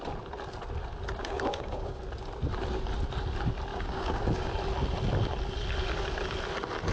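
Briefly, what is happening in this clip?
Giant TCX Pro 1 gravel bike, on 38mm WTB Riddler tyres, ridden over a dirt trail: tyre noise on the ground with frequent small rattles and knocks from the bike.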